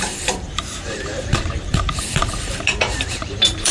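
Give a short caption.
Hand tools clicking and scraping against the bare metal valve gear of an Isuzu 4BC2 diesel's cylinder head.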